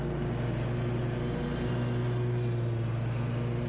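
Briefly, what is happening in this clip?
Scag V-Ride II stand-on mower's engine running steadily, close up, as the mower cuts grass.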